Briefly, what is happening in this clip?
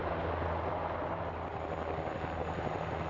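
Several military helicopters, among them a Eurocopter Tiger attack helicopter and a twin-rotor CH-47 Chinook, flying low past.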